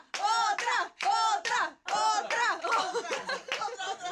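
Voices chanting a short rising-and-falling vocal call over and over in a steady rhythm, about once a second. For the last second and a half or so it breaks up into mixed vocal noises with hand claps.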